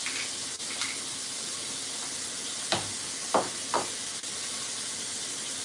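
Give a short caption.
Food frying in a pan on a gas stove: a steady sizzling hiss.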